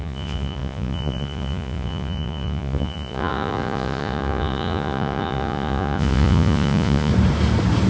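Passenger ferry's engine rumbling steadily, in three cut-together stretches. The first has a repeated high beep, the second is a steadier hum with a whining tone heard inside the cabin, and in the last couple of seconds the rumble is louder, with wind on the microphone.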